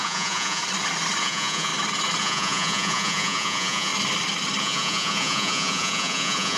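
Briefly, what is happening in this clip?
OO-gauge model diesel locomotives running on the layout's track.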